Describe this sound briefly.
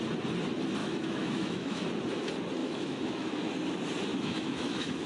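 Subway car running through a tunnel, heard from inside the car: a loud, steady rumble of wheels and motors with a few scattered clicks.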